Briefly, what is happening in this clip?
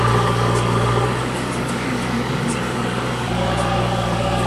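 Diesel engines of a Mahindra tractor and a JCB backhoe loader idling steadily, with a low, even hum.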